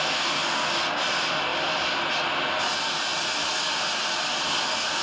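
Steady loud rushing noise with a faint high whine running through it.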